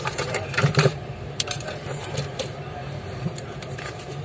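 Small sharp clicks and taps of a smartphone's replacement display and its flex cable being handled and pressed onto the phone's board, a quick cluster in the first second and then a few scattered clicks.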